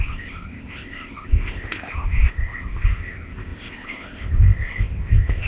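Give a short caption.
Many small birds chirping and calling without a break.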